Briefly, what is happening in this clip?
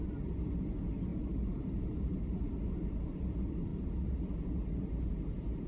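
Steady low cabin rumble inside a Boeing 737-800 descending on approach: its CFM56 turbofan engines and the airflow over the fuselage, heard from a window seat.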